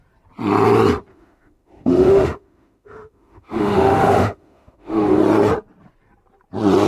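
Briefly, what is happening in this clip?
A shaggy bear-like film creature roaring again and again.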